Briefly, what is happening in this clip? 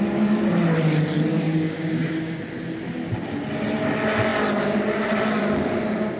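Race cars passing one after another on the circuit, their engine notes rising and falling as each goes by.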